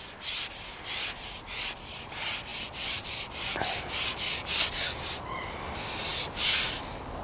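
A carbon fishing pole rubbing and sliding in quick, even strokes, about three a second, as it is shipped back with a hooked fish on. The strokes stop about five seconds in, followed by a couple of longer single rubs.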